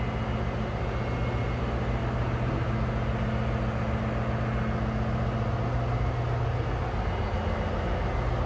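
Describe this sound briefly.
Ship's engine-room machinery noise: a loud, steady drone with a low hum, heard from inside the scavenge air receiver of a MAN marine diesel engine.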